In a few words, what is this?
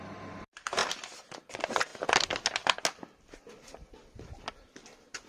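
foil tray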